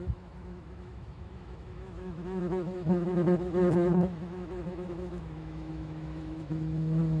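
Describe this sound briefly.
Wasp wings buzzing in flight.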